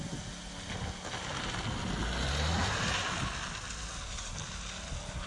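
A car's engine revving up and falling back as the car tries to drift, loudest about two and a half seconds in, with wind buffeting the microphone.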